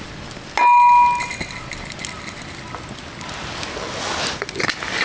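A single metallic clang about half a second in, ringing with a clear tone that fades within a second, followed near the end by rustling handling noise and a few sharp clicks.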